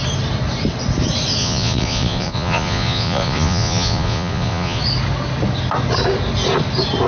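A wrench on a car battery terminal clamp as it is tightened back on: scattered metallic clicks and scraping, busiest in the last couple of seconds. A steady low hum and faint chirping run underneath.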